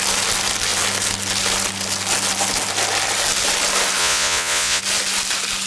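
Shiny green foil gift wrap crinkling as a present is unwrapped by hand, a dense continuous rustle that stops just before the end.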